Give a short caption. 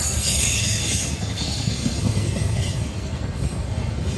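Double-stack intermodal well cars rolling past on the rails: a steady low rumble of wheels and trucks.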